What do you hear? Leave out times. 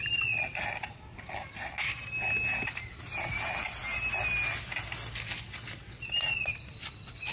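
A bird calling over and over with short, arched chirps, coming in runs of several notes with gaps between. A few sharp taps and cracks stand out, fitting eggshells being cracked against a steel bowl.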